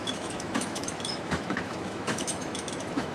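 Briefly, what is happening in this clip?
Steel crampons biting into ice as a climber walks flat-footed, all points set on each step (French technique). Each step is a sharp crunch, about five in all, at a steady walking pace.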